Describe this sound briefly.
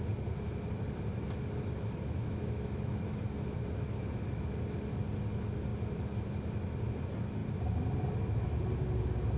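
Cummins ISL9 diesel engine and ZF Ecolife automatic transmission of a 2011 NABI 40-SFW transit bus running, heard from inside the cabin.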